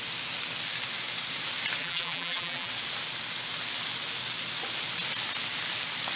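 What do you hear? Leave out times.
Steady sizzling hiss of food frying in hot fat, unbroken and even throughout.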